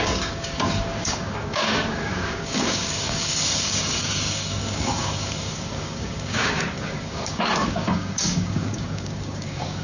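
A snowball set onto glowing charcoal: a few sharp knocks as it is put down, then a hissing sizzle for a few seconds, followed by scattered clicks and crackles.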